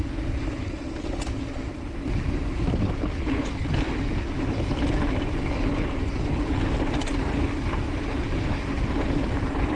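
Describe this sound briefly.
A mountain bike rolling fast down a dirt singletrack: steady wind noise on the microphone over a constant tyre hum and rumble on the hardpack. A few sharp clicks and rattles from the bike come through along the way.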